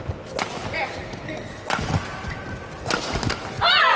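Badminton rackets hitting the shuttlecock in a doubles rally: three sharp hits about a second and a quarter apart, with a falling squeal at the very end.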